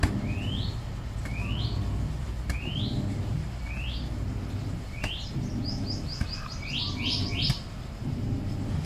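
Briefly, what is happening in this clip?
Birds calling.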